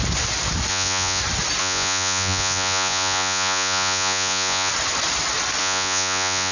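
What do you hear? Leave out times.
Heavy storm rain pouring down in a dense, steady hiss.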